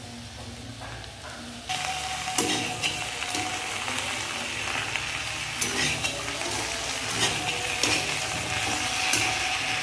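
Pork, potatoes and sliced tomatoes sizzling as they fry in a kadai, stirred with a spatula that scrapes and clicks against the pan. The sizzle gets louder about one and a half seconds in.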